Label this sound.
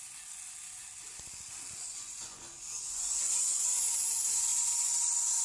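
RC car motor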